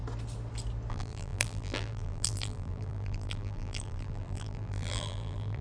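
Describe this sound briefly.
Scattered small clicks and crackles of disposable wooden chopsticks being unwrapped, split and handled over a box of fried chicken, over a steady low electrical hum.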